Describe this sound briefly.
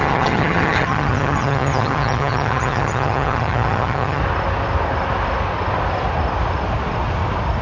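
Road traffic.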